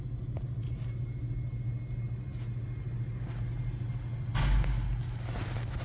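A steady low hum from the car, with a few faint clicks and a short burst of handling noise about four and a half seconds in.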